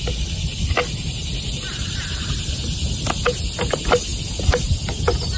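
Scattered sharp little clicks and taps from a knife and a freshly debarked wooden branch fork being handled and turned over in the hands, about ten in all, the loudest about a second in and near the middle.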